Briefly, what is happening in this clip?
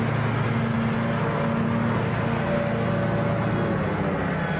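Small engines of stand-on commercial lawn mowers running steadily at working speed as the mowers drive across a lawn.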